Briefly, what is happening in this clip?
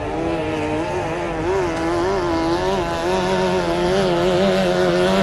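Racing tunnel-hull powerboat's engine running at high revs.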